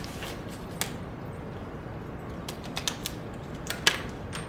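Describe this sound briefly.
Disposable latex gloves being stretched and pulled onto the hands: a dozen or so sharp, irregular snaps and clicks.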